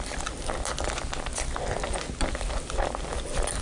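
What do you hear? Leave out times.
Close-miked eating of a crispy crumb-coated fried chicken burger: crunchy bites and chewing, with many sharp, irregular crackles and crunches.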